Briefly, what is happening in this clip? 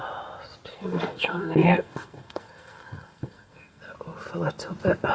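A woman speaking very quietly under her breath, in two short stretches.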